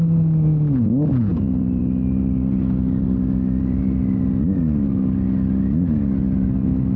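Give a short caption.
Kawasaki Ninja ZX-25R's inline-four engine through a Yoshimura R-11 exhaust on the move.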